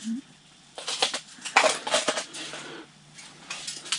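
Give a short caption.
Close, scattered rustling and light clicking from hands handling a small plastic bait container and fishing line while rebaiting a hook.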